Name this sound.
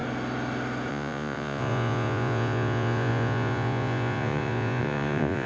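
road roller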